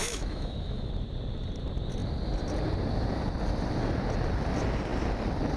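Wind rushing loudly over the onboard camera's microphone as the Phoenix 2000 RC glider flies, with a faint steady high whine underneath and one sharp click just after the start.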